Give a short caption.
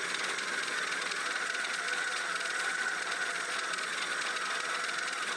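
Drill press running with its bit boring into a solid aluminum block: a steady motor whine mixed with cutting noise.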